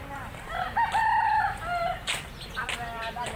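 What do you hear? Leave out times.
A bird calling.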